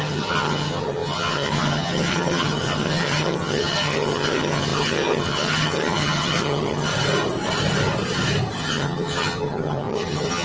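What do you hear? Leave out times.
A hand-held turning chisel cutting a long wooden spindle as it spins on a wood lathe: a steady, rasping scrape of the cut.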